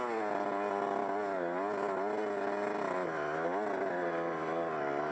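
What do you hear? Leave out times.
Dirt bike engine revving up and down over and over as the bike pushes through deep water, with water splashing around the front wheel.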